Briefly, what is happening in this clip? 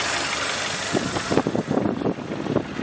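The Mitsubishi Dion's 2.0-litre 16-valve inline-four petrol engine idling steadily, with a hiss, heard close up from under the car.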